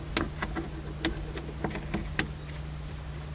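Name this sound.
plastic trim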